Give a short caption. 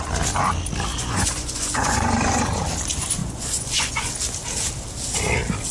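An English mastiff puppy and a pit bull growling at play while tugging on a leather toy.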